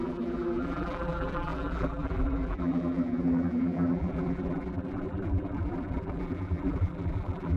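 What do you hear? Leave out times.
Supermoto motorcycle engine under way, heard close from the rider's seat.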